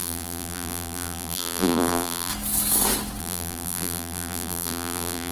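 Bare hands kneading and squeezing moist bulgur paste for çiğ köfte against a dimpled stainless-steel tray: faint, irregular squishing and scraping, with a louder scuff about one and a half seconds in, over a steady low hum.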